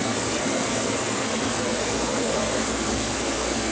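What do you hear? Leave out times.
Automatic drum-filling machine at work: a steady loud mechanical running noise.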